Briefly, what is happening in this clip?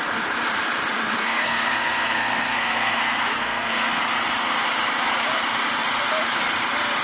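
An engine running steadily under an even hiss, with no change in level.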